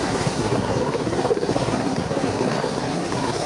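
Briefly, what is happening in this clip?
Two Mil Mi-17 military transport helicopters hovering low close by: loud, steady rotor noise with a fast, even beat of blade chop over the turbine whine.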